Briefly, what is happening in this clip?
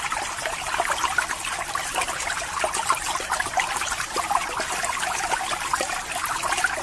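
Aquarium water trickling and bubbling steadily, a fine crackle of small splashes with a few slightly louder pops, as air bubbles rise and break at the surface of the planted tank.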